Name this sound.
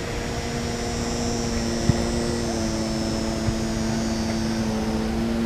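RC airplane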